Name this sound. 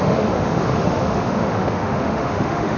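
ocean surf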